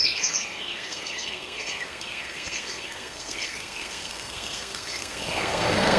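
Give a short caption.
Birds chirping with short repeated whistled calls over faint background noise.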